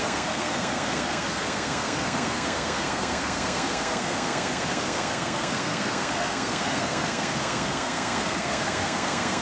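Steady rush of whitewater pouring over the concrete drops of an artificial slalom canoe course and churning in the rapids below.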